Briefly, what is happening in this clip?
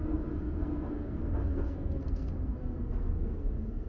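Metro train running through a tunnel, heard from inside the carriage: a loud, steady rumble of wheels on rails with scattered clicks.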